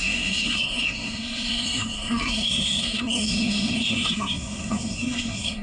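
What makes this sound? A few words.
falcon chick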